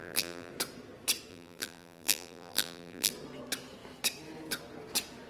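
Steady clock-like ticking, about two sharp ticks a second, evenly spaced, marking time passing.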